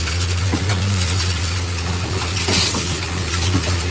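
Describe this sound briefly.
Automatic plastic corner-connector screw assembly machine running.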